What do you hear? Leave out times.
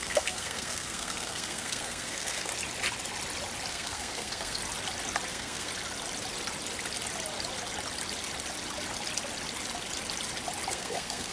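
Water steadily trickling and splashing into a koi pond, with a few brief sharper splashes.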